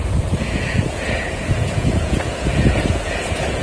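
Wind buffeting the phone's microphone: a steady low rumble with faint flutter, no clear single event standing out.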